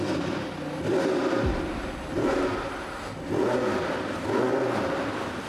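McLaren 720S's 4.0-litre twin-turbo V8 revved while standing in neutral: about six short blips of the throttle, roughly a second apart, each rising in pitch toward 4,000 rpm and falling back to idle.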